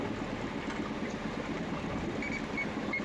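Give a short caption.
Steady running noise of a small motorboat underway.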